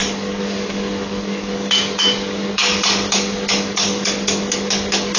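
An egg tapped again and again against the rim of a bowl to crack it: a few scattered knocks, then a steady run of about three sharp taps a second from about two and a half seconds in.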